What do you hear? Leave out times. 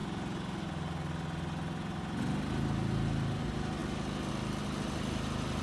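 Atlas Copco P3500i petrol inverter generator running steadily, with an even engine hum.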